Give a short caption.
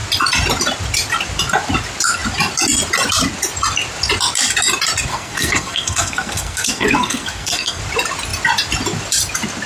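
People eating a meal from plates on a bamboo floor: irregular small clinks and taps of plates and utensils, mixed with eating noises.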